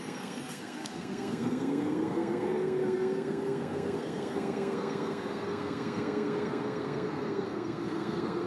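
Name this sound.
fire engine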